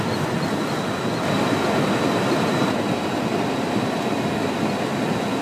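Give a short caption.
Heavy rain pelting a car's roof and windshield, heard from inside the cabin, over the hiss of the car moving on the flooded road.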